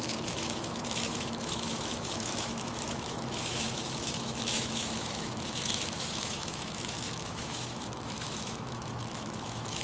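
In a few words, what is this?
running water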